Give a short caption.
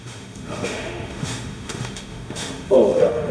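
Footsteps and scuffs on the concrete floor of a drainage pipe.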